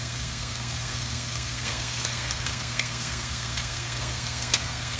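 Flour-dredged Spanish mackerel fillets sizzling in hot peanut oil in a frying pan: a steady hiss with a few faint pops, over a low steady hum.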